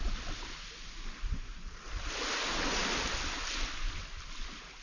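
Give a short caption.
Small waves washing onto the shore.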